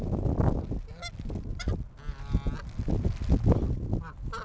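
Canada geese honking: a few short honks about a second and a half and one and a half seconds in, a longer wavering call around two and a half seconds in, and another short honk near the end, over uneven low rumbling noise.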